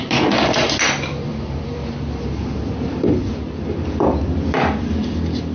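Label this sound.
hammering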